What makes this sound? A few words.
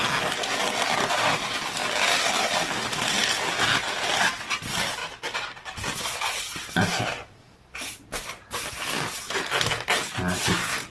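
balloon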